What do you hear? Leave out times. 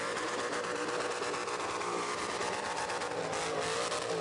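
Pickup truck engines revving up and down again and again while spinning donuts, with the rear tyres squealing and skidding on the pavement in a burnout.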